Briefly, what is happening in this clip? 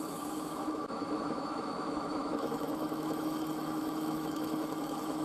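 Milling machine running a 10 mm end mill across the top of a pair of brass blocks in a face-milling pass.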